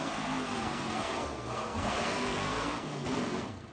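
Monster truck engine revving hard, its pitch rising and falling as the truck drives across the dirt, easing off a little past three and a half seconds in.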